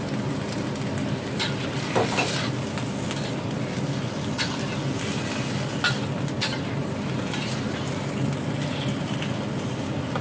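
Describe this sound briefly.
Napa cabbage and squid stir-frying in a wok: steady sizzling, with a metal spatula and ladle scraping and clinking against the wok now and then.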